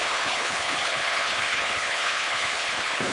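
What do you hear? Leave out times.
Sliced vegetables sizzling steadily in hot oil in a metal wok as they are stir-fried and tossed with a spatula.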